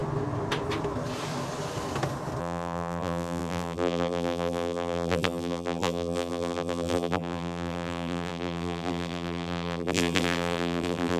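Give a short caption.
Steady rushing noise of a busy kitchen: boiling water over burners, with splashing, wet food sliding and metal utensils clinking now and then.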